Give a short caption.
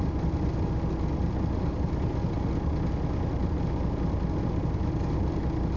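2002 MCI D4000 coach's Detroit Diesel Series 60 engine running steadily, a low, even rumble heard from inside the passenger cabin.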